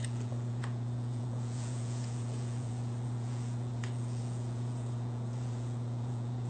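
Steady low hum with a few faint light clicks, about a third of a second, one second and three and a half seconds in.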